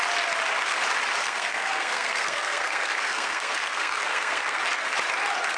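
Audience and cast applauding, dense steady clapping with a few faint voices in it, dying away near the end.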